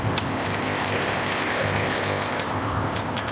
Soundscapes > Urban
Splott - Distance Scrambler Cars Bikes - Railway Street
fieldrecording, splott, wales